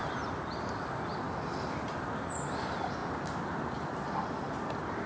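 Steady low outdoor background rumble with a few faint, high bird calls, including a short sharp high chirp about two seconds in.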